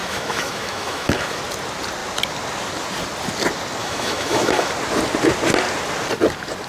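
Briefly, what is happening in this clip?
Knife scoring raw mutton legs on a large aluminium tray: scattered sharp knocks and taps at irregular intervals as the blade cuts through the meat and meets the metal.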